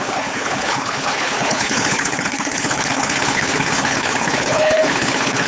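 Small longtail-style fishing boat's engine running steadily, with a fast, even pulsing beat.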